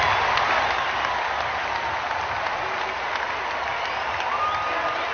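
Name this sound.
crowd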